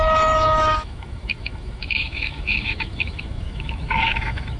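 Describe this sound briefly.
A paramotor engine revving.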